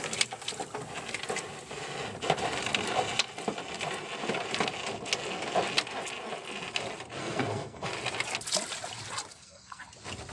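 Water splashing and rushing against the hull and bamboo outrigger of a moving outrigger boat, a dense irregular wash that fades away over the last few seconds as the boat slows.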